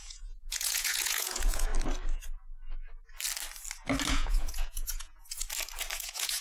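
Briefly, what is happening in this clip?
Foil trading-card pack wrapper (2020-21 Panini Revolution basketball) being handled and torn open.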